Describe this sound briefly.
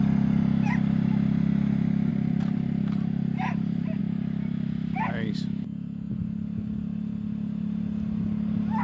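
Polaris Ranger side-by-side's engine running with a steady drone as it tows a roping dummy, swelling and easing with the throttle.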